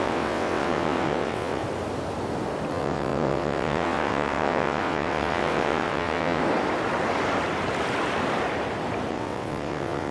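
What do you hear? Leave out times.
Ocean surf.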